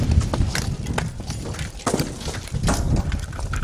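Debris from a van blown apart by Tannerite raining down and landing: an irregular scatter of knocks and clicks over a steady low rumble, just after the blast.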